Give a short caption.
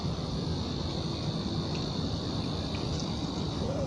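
Outdoor ambience.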